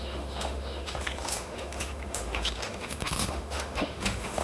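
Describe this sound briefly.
Two people eating watery panta bhat by hand from steel plates: chewing and crunching, wet mixing of the soaked rice, and many light clicks of fingers and food against the plates.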